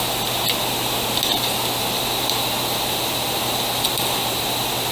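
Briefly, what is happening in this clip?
Irregular light clicks and taps of an opened power bank's plastic casing and battery being handled, over a steady low hum and hiss.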